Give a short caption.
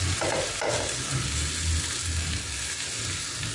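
A spatula scraping thick batter out of a bowl and onto the pan, with soft wet plops and a few short scrapes over a faint steady hiss.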